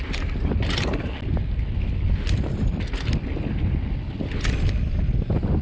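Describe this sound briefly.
Wind buffeting the microphone with a steady low rumble during a mountain-bike ride, broken by scattered sharp clicks and rattles from the bike on rough ground.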